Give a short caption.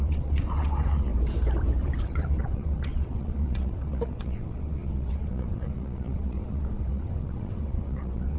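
Permethrin dip water sloshing and trickling quietly in a plastic bucket as a chicken is held and worked through it by hand, with scattered small splashes and drips.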